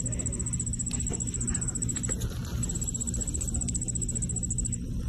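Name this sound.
insect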